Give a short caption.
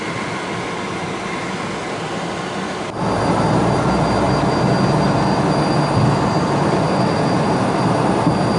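Cabin noise of a Cessna CitationJet CJ3 (525B) during takeoff: its twin turbofans running at high power as a steady roar with a faint high whine.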